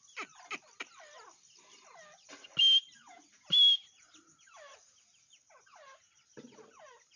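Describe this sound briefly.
Francolin hen giving soft, repeated clucking calls to her chicks while the chicks peep. A few louder, sharper calls stand out now and then.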